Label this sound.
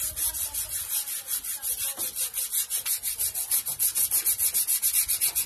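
sandpaper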